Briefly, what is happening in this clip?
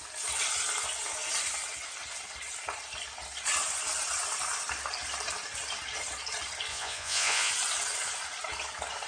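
Pieces of rui (rohu) fish going into hot mustard oil in a kadai and sizzling loudly.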